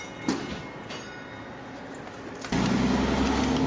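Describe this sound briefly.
Fire engine's diesel engine running, with a steady high whine and a couple of sharp knocks as gear and doors are handled.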